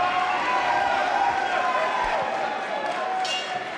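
Fight crowd chatter: many overlapping voices talking and calling out at once, with no single voice standing out, easing off slightly near the end.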